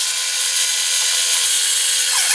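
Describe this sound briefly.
Vertical milling machine running.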